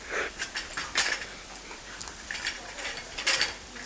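Scattered light clicks and taps of a plastic toy grabber's claw being worked, over a steady hiss.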